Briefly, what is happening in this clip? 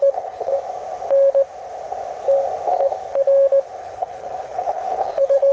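Morse code from a Hendricks PFR-3A QRP transceiver: a single mid-pitched tone keyed on and off in dots and dashes over a narrow band of receiver hiss, the audio of a low-power CW contact.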